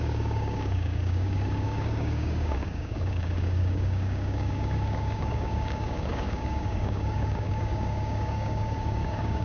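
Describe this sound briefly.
2005 BMW R1200GS's air/oil-cooled flat-twin engine running at low road speed, a steady low engine note that eases off briefly a couple of times.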